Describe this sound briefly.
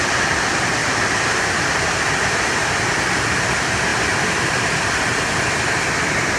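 Mountain waterfall cascading down a rock face onto boulders: a steady, unbroken rush of falling water.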